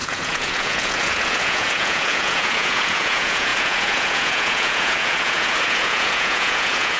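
Crowd applause, beginning with a few separate claps and swelling within a couple of seconds into dense, steady clapping that fades away near the end.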